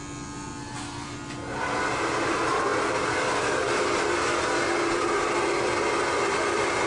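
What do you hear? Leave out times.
Electric hair clippers with a guard attachment running with a steady buzz.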